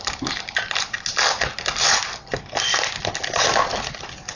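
Shiny foil trading-card pack wrapper crinkling and crackling in a run of bursts as it is handled and torn open by hand.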